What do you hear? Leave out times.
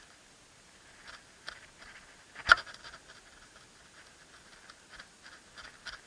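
Zebco Bullet fishing reel being wound in.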